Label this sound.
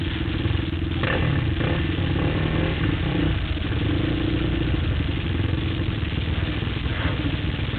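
ATV engine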